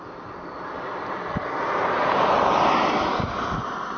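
Red Arrows' BAE Hawk jets flying past, a rushing jet noise that swells to a peak about two and a half seconds in and then fades.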